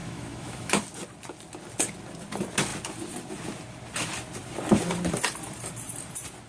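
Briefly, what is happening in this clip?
Cardboard shipping box being handled and opened, with crumpled brown paper packing rustling and crackling in irregular sharp crinkles and knocks.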